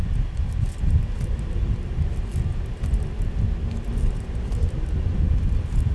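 Unsteady low rumbling handling noise with scattered faint ticks, from polyester macramé cord and a crochet hook being worked by hand close to the microphone.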